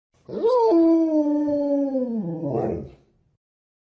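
A single long canine howl that rises at the start, holds steady, then falls away and stops about three seconds in.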